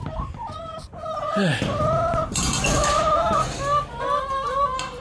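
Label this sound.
chicken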